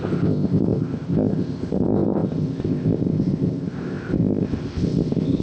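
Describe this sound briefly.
Electric motor and propeller of a Dynam Beaver RC model plane whining, its pitch sliding up and down with the throttle as it comes down for a touch-and-go and climbs away.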